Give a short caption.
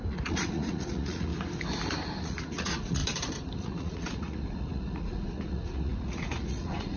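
Paper envelope being handled and opened.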